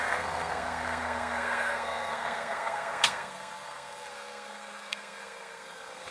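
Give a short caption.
Silent Partner tennis ball machine's launch-wheel motor running with a steady whine, its speed control working again after the faulty HEXFET transistors were replaced.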